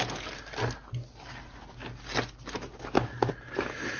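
Handling noise: a small plastic bag crinkling, loudest in the first half second, then scattered light knocks and rustles as hands work in a nylon carry case.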